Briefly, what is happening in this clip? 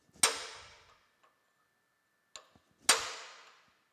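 A hammer strikes a pin punch, driving a steel taper pin home through a shaft collar.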